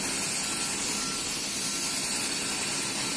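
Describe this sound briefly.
A Bell 206 helicopter's turbine and rotor running steadily, with a constant high whine over a broad rushing noise.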